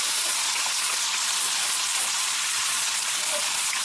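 Ground green pea paste sizzling as it fries in hot mustard oil in a kadhai: a steady frying hiss with a few small pops.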